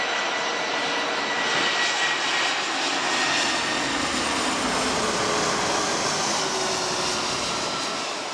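Airbus A340-300's four CFM56 turbofans passing low overhead on landing approach: a loud, steady jet roar with a thin high whine that slowly drops in pitch as the airliner moves away.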